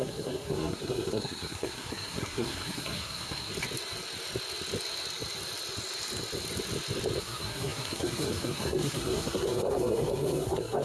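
Wind buffeting the microphone and road rumble from a bicycle being ridden at night, an uneven fluttering roar that eases a little in the middle and rises again near the end.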